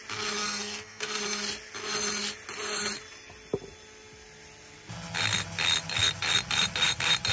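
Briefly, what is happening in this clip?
Cordless brushless rotary tool spinning a carbide burr against the port of a Predator 212's aluminium cylinder head, a steady grinding whine.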